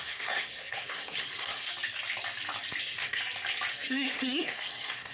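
Tempering of cumin, mustard seeds and curry leaves sizzling and crackling in hot oil in a small steel pot: the phodni (tadka) frying.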